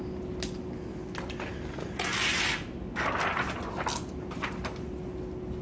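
Clicks and light clatter of an installer's hand tools and vinyl film being handled, with two brief rustling rushes near the middle, over a steady low hum.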